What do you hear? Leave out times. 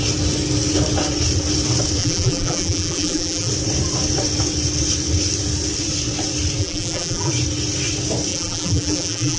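Minced pork sizzling as it is stir-fried with shallots and garlic in a non-stick frying pan, a wooden spatula scraping and knocking against the pan.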